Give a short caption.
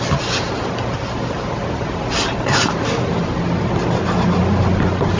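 Pen writing on a small square paper tile: faint scratching strokes in short bursts.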